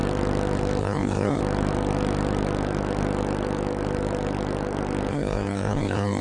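Steady low drone of tugboat diesel engines under way, with a thin steady whine on top that fades out near the end.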